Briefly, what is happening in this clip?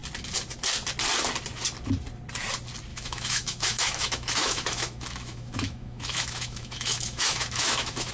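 Panini Select basketball card packs being ripped open and their wrappers crinkled, in a run of irregular sharp rips and rustles, over a faint steady low hum.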